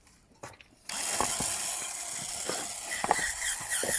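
JML Hurricane Spin Scrubber switched on about a second in, its motor and spinning brush head running with a steady whir and irregular clicks, brushed against a horse's coat.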